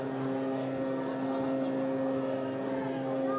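A steady mechanical drone held at one even pitch, with faint voices underneath.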